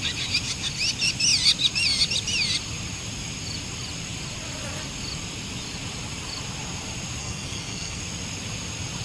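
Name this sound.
shrike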